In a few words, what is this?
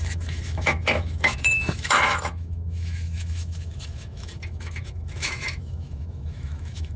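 impact wrench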